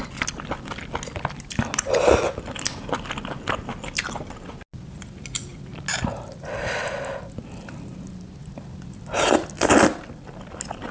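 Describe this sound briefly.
A person eating garlic-topped grilled oysters: wet chewing and small mouth clicks, with several louder short slurps as the oyster is sucked from the shell.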